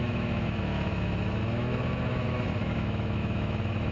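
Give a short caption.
Arctic Cat Jag Deluxe 440 snowmobile's two-stroke engine running, its pitch rising and falling again and again with the throttle.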